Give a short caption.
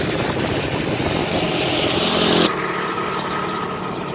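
Steady drone of motor engines.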